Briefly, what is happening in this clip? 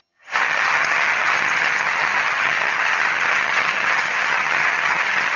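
Deputies applauding in the chamber after a speech.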